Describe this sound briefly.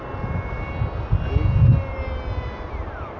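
Electric motor and pusher propeller of a ParkZone Stryker F-27Q RC flying wing, whining steadily as it flies overhead.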